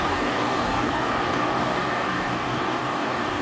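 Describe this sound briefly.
Heavy diesel trucks driving slowly past one after another, engines running.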